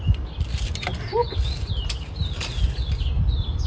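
Small birds chirping in a run of short, falling chirps, over a steady low rumble of wind on the microphone. A few sharp clicks come through as well.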